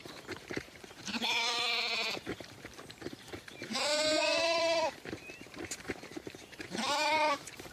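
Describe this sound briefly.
Zwartbles lambs bleating for their milk at bottle-feeding.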